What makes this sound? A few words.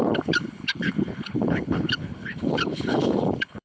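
guinea fowl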